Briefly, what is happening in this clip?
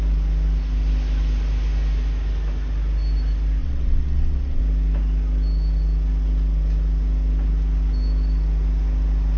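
Scania N230UD double-decker bus's five-cylinder diesel engine idling steadily, a low drone heard from the upper deck.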